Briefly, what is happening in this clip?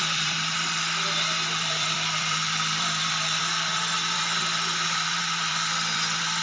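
Small tracked excavator's diesel engine running at a steady pitch while it digs out earth.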